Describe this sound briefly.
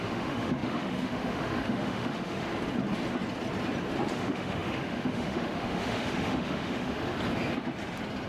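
Goods train of short wagons and a brake van rolling past, its wheels clattering over the rail joints.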